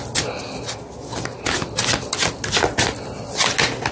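A tarot deck being shuffled by hand: a quick, irregular run of card snaps and slaps, with one sharper snap a little before the end as a card is pulled from the deck.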